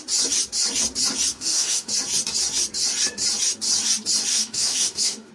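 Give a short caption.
Metal spatula scraping rapidly around a kadhai as a thick gram-flour and ghee batter is stirred and roasted.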